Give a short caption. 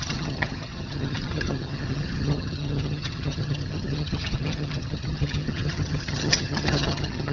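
Mountain bike rolling fast downhill on a loose gravel and dirt trail: wind buffeting the microphone over the crunch of tyres on stones, with scattered sharp knocks as the bike hits rocks and bumps.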